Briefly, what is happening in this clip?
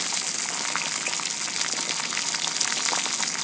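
A steady crackling hiss with many small crackles, at an even level throughout.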